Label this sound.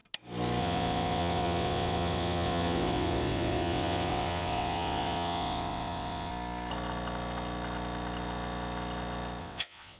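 espresso machine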